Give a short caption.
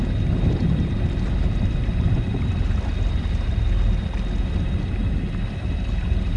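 Kayak under way on open water: a steady low rumble of wind buffeting the microphone and water rushing along the hull, swelling and easing, with a faint steady high whine underneath.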